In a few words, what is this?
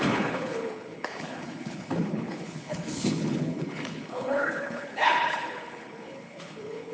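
footsteps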